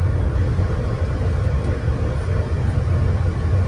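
Steady low hum of shipboard machinery, unchanging throughout, with a faint higher steady tone above it.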